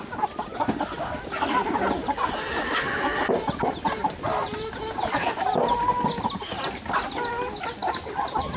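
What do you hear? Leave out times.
A flock of chickens and roosters clucking and calling while crowding and feeding, with scattered sharp knocks and clatters throughout.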